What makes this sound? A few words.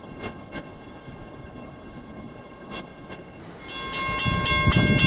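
crossing bell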